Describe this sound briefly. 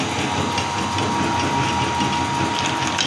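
Belt-driven electric meat grinder running steadily, its motor giving a steady whine and hum, with crackling as hard mini cookies are crushed through the grinding plate.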